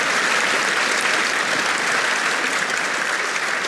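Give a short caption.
Members of the European Parliament applauding in the chamber.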